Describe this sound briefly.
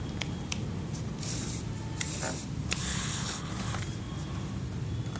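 Cardboard jigsaw puzzle pieces being handled: faint scraping, rustling and small clicks as pieces are slid across the floor and pressed into place, at irregular moments over a low room hum.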